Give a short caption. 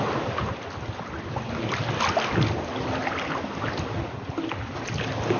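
Choppy lake water splashing and slapping around a kayak, with paddle splashes and wind buffeting the microphone.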